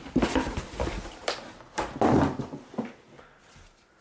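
A cardboard box being handled: a string of knocks, scrapes and rustles, the loudest a scraping rustle about two seconds in.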